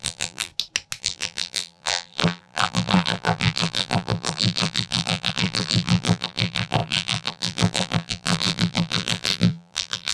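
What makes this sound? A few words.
building bricks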